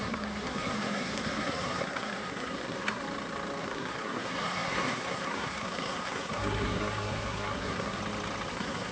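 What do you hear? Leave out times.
Mercedes Sprinter camper van's engine running as the van is moved slowly forward.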